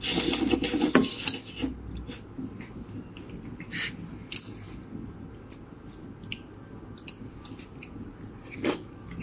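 Spoons and forks clicking and scraping against plates and bowls during a meal, with a burst of rustling or scraping near the start and scattered light clinks after it.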